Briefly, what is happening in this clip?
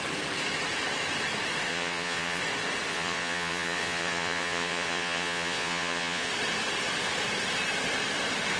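Low-sided Eamos gondola wagons of a freight train rolling past, their steel wheels running on the rails with a steady rumble and hiss that grows slightly louder.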